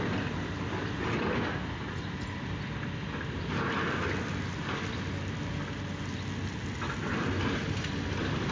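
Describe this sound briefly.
Hydraulic excavator running and working through demolition rubble.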